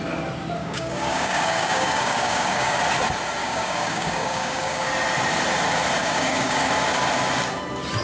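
Handheld hair dryer switched on about a second in, blowing steadily, then switched off near the end.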